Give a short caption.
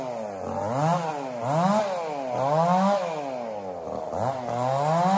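Two-stroke chainsaw cutting through a felled log.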